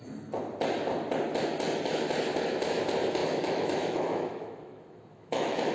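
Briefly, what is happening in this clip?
Chalk writing on a blackboard: two stretches of gritty scraping and tapping.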